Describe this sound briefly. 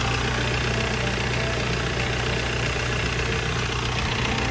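Isuzu Rodeo pickup's engine idling steadily.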